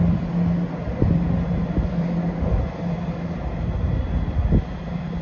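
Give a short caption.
ScotRail Class 170 Turbostar diesel multiple unit pulling away, its diesel engines running under power with a steady drone that fades as it draws off.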